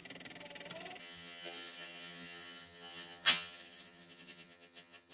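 RCA Victor tube record player switched off at its front control knob: a single sharp click, followed by a quick run of faint, evenly spaced ticks that die away.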